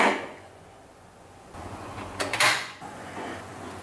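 A wooden spatula stirring a thin batter in a non-stick pan, with two short, sharp knocks of wood against the pan, one just after the start and one a little past halfway.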